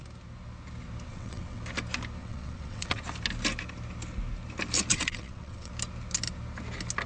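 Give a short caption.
Pliers and wires clicking and clinking as hands work in a heat pump's control compartment: irregular sharp metallic ticks and light rattles, over a steady low machine hum.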